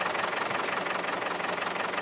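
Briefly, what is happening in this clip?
Farm tractor engine idling steadily as it stands in the hay field.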